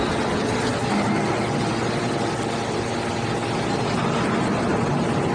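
Y81-250 hydraulic scrap metal baler running, its hydraulic power pack giving a steady drone as the ram pushes a compressed bale of metal turnings out of the chamber, with a couple of louder swells.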